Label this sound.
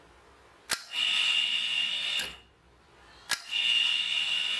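electric hoist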